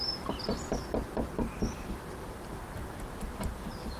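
A cake slice scraping and picking at the edge of a sticker stuck on a car's rear window glass: about seven short scratchy clicks in quick succession in the first two seconds. Birds chirp faintly in the background.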